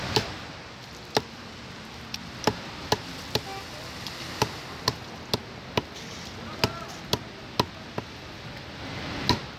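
Large knife chopping fried fish on a thick wooden chopping block: a string of sharp knocks, roughly two a second, unevenly spaced.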